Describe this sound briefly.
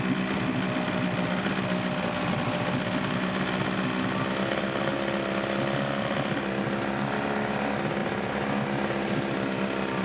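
Evinrude 35 hp two-stroke outboard, cowling off, running steadily in a test tank.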